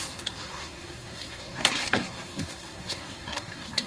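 Sounds of people eating at a table: scattered light clicks of chopsticks against porcelain bowls and dishes, with a sip from a bowl at the start and soft mouth sounds of chewing.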